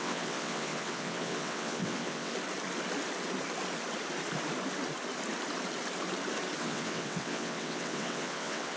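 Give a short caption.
A shallow trout stream rushing over riffles: a steady, even rush of water.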